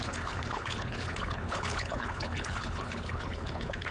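Water in a plastic kiddie pool sloshing and trickling as a hand stirs and splashes it, a steady run of small irregular splashes and drips.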